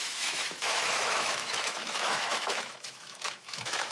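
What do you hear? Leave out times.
Plastic bags rustling and crinkling in irregular bursts as leftover food is wrapped and double-bagged by hand.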